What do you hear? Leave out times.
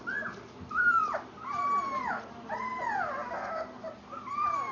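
Eighteen-day-old Gerberian Shepsky (German shepherd–husky mix) puppies whimpering and whining.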